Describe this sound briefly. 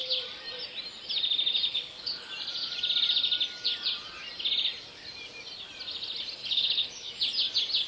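Birds chirping.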